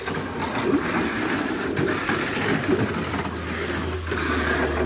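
Tamiya Mini 4WD cars running laps on a plastic track: their small electric motors whir steadily, with rapid clattering of the cars against the track.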